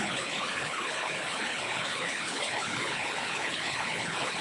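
Heavy rain falling steadily on shade netting and the leaves of potted plants: an even, unbroken hiss that neither builds nor fades.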